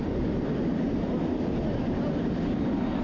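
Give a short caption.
Steady, loud roar of wind and turboprop engines in a C-130J Super Hercules flying with its rear cargo ramp open, with a faint steady tone from the engines laid over it.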